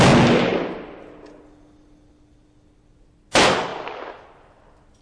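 Two single shots from a semi-automatic Arsenal SLR-101S milled-receiver AK rifle in 7.62x39mm, about three and a half seconds apart, each a loud crack that rings off for about a second under the covered range roof.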